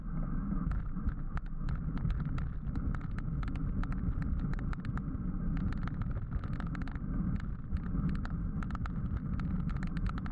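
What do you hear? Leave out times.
Bicycle riding at race speed: a steady rush of wind and road noise on the camera's microphone, with many sharp clicks and rattles running through it.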